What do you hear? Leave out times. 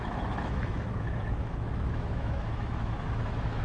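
Semi-truck diesel engines running steadily.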